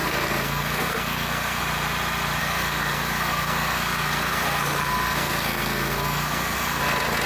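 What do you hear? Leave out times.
Rayco RG 1625 stump grinder's engine running hard while its six-tooth Green Teeth cutter wheel grinds into a stump.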